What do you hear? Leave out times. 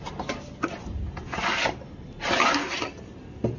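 Cardboard packaging handled and opened.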